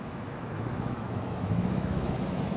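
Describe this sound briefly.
Road traffic: a steady engine hum and tyre noise that grows gradually louder as a vehicle draws nearer.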